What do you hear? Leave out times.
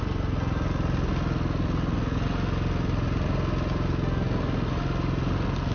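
Off-road motorcycle engine running at fairly steady revs.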